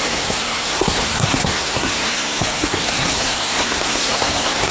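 Steady rain falling, with a few louder single drops striking close by, several of them between about one and two seconds in.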